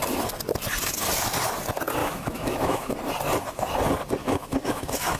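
Freezer frost crunching as it is bitten and chewed: a dense, continuous run of crisp crackles.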